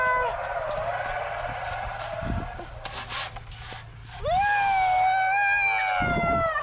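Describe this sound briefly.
Playground flying fox in use: the trolley runs along the steel cable with a steady low rumble, and two long high wails come over it.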